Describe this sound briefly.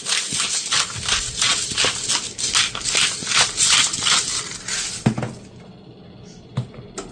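Glass pepper grinder twisted by hand, grinding black pepper.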